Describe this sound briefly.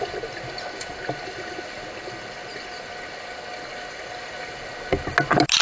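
Muffled underwater sound of a swimming pool picked up by a camera in a housing: a faint steady hiss with a few thin steady tones and scattered small clicks.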